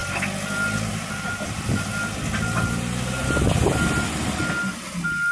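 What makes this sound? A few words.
backhoe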